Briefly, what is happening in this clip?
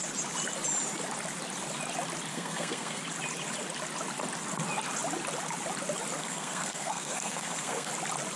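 Steady hiss of river water flowing.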